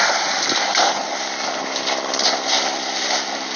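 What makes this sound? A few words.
motor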